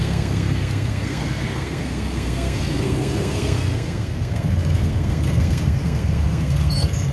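Steady low engine rumble and road noise from riding in a vehicle through city traffic; the rumble gets louder and fuller about four seconds in.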